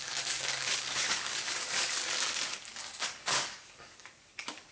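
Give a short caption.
Plastic packaging crinkling and rustling as a bunch of green onions is handled and pulled out of its bag.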